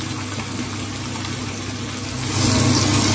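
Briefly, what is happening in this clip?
Small whole masala-coated fish shallow-frying in oil in a pan, a steady sizzle over a low hum.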